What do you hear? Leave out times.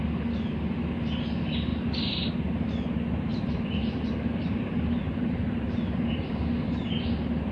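Birds chirping in many short, high calls, some falling in pitch, more of them in the first two-thirds, over a steady low hum.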